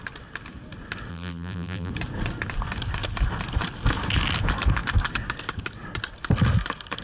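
Irregular clatter of a player moving on foot over dirt with a pump paintball marker: footsteps and paintballs rattling in the marker's gravity hopper. A few heavier low thumps come in the second half.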